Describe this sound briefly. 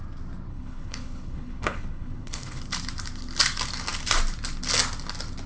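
Foil hockey-card pack wrappers being torn open and crumpled by hand: irregular crinkling and short ripping sounds.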